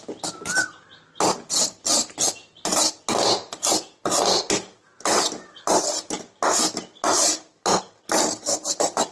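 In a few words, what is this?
spatula scraping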